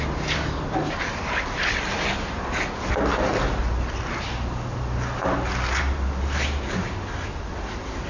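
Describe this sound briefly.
Wide paintbrush dabbed and dragged over a rough concrete channel, laying on a thick black coating: a series of short bristle scrubs.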